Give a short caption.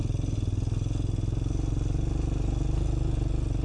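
ATV (four-wheeler) engine running steadily as the quad is ridden along a muddy dirt track, heard close up from the rider's seat.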